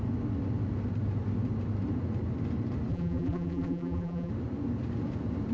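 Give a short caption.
Transit bus heard from inside the cabin at freeway speed: a steady low engine drone and road rumble.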